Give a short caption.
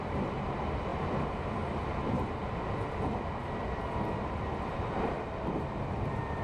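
Meitetsu 3150 series electric train running on the line, heard from inside the front car: a steady rumble of wheels on rail with a faint whine over it.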